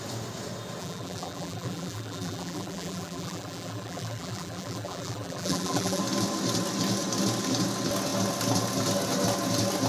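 Commercial planetary cake mixer running steadily, its motor and gearing driving a wire whisk through sponge-cake batter. The sound gets louder and brighter about five and a half seconds in.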